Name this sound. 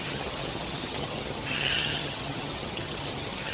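animal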